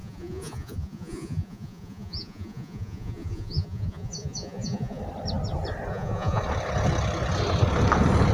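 A few short, high bird chirps over a faint outdoor background, while a low rumbling noise grows steadily louder from about halfway in.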